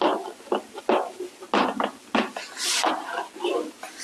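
White chalk writing on a green chalkboard: a series of sharp taps about every half second as letters are struck onto the board, with a few longer scraping strokes.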